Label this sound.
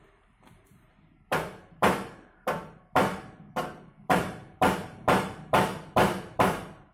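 knocking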